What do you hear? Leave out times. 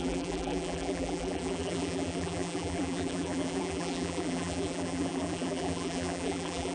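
Wet wipes production line machinery running: a steady, dense mechanical clatter with a fast, even ticking rhythm from the folding and conveying units.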